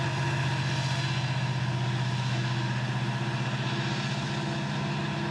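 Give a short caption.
Mid-train helper diesel-electric locomotives (Montana Rail Link EMD SD70ACes) working under load as the coal train climbs the grade.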